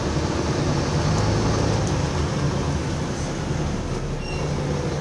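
Cabin noise aboard a Scania Enviro400 double-decker bus on the move: a steady low engine drone under road and body rumble.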